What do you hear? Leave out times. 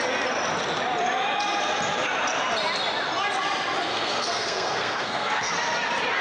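Indoor futsal game: players shouting and calling out over one another, with the ball being struck and bouncing, all echoing in a large hall.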